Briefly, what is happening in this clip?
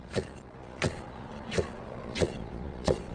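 Cleaver chopping red chillies on a wooden chopping board.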